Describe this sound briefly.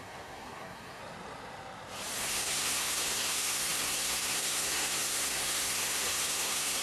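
A Falch Scater 5 500-bar rotary surface cleaner sprays high-pressure water with a steady hiss over a steady engine hum.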